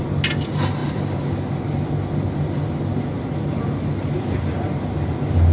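A steady low mechanical hum, with a few faint clicks about half a second in and a louder low swell near the end.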